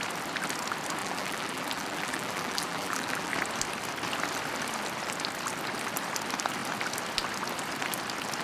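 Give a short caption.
Heavy rain falling steadily, a dense hiss dotted with the fine ticks of individual drops striking nearby surfaces.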